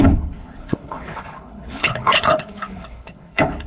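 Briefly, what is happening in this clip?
Hammer blows on steel at the lower wishbone ball joint under a Ford Fiesta's front hub.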